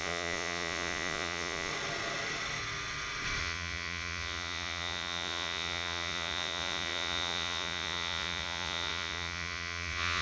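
A Proxxon PD 250/e mini lathe running steadily, its motor and drive giving a continuous hum with several whining tones. The tone shifts slightly about two and a half seconds in and again near the end.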